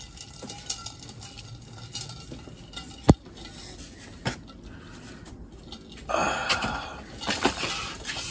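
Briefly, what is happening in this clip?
Steady low background rumble with scattered handling noises.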